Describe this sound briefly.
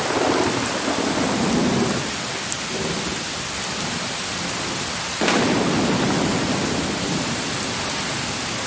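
Steady rain with rumbles of thunder.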